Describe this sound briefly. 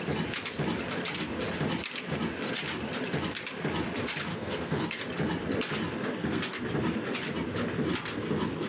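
Old stationary diesel engine running and driving belt-and-pulley line-shaft mill machinery: a steady, loud, dense mechanical clatter with many sharp knocks.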